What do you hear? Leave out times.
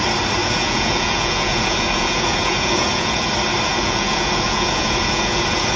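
Propane hand torch burning steadily, a constant hissing rush of flame as it heats aluminium for brazing.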